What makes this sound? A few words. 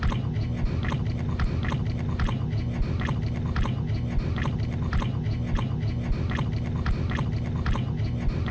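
chewing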